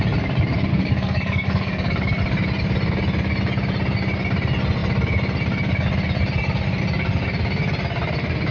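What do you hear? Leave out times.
Small motorized bangka's engine running steadily with a rapid knocking beat, holding the same speed throughout.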